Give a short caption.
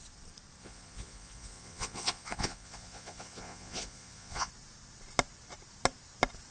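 Close-miked tapping and clicking on small hard objects.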